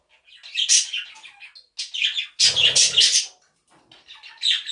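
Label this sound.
budgie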